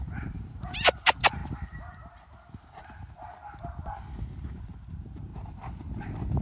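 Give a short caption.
Horse cantering around a sand pen, its hoofbeats dull and irregular, with two quick runs of very sharp clicks.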